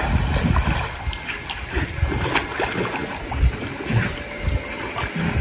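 Water sloshing and lapping as a retriever swims, with wind buffeting the microphone in irregular low gusts.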